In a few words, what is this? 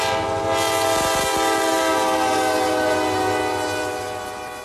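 train horn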